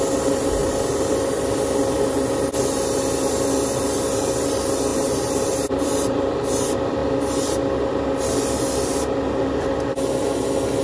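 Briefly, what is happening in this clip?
Gravity-feed airbrush spraying paint onto plastic model car parts in a hobby spray booth: a steady hiss of air over an even motor hum.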